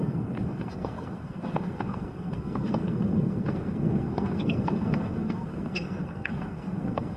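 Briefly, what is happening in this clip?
Tennis balls bouncing on a hard court between points: scattered light taps at irregular intervals over a steady low rumble of outdoor court ambience.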